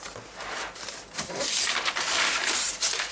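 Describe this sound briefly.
A cardboard figure box being handled by hand: scattered taps and clicks, with stretches of rubbing and scraping as it is slid and turned over.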